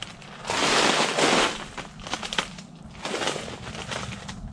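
Footsteps crunching through a thin layer of snow over dry fallen leaves, an uneven walking pace, loudest about a second in and softer after.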